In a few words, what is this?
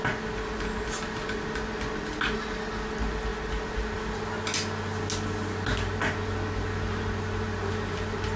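rolling pin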